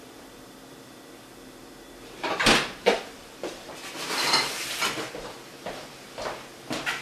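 Two sharp knocks as a box is lifted off a kitchen countertop about two and a half seconds in, followed by a short rattling scrape, then footsteps on a hard floor walking away.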